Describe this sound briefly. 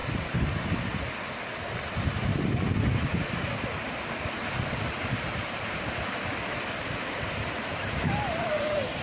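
Small waterfall pouring over granite boulders into a shallow pool, a steady rush of water.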